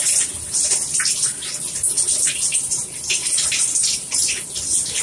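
Kitchen sink tap running, with hands being washed under it and the water splashing unevenly into the sink.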